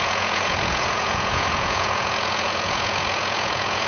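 Tractor engine running steadily while it pulls a vegetable seedling transplanter, with a constant even noise over it.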